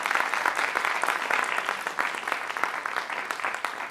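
Audience applauding: dense, steady clapping that slowly tapers off.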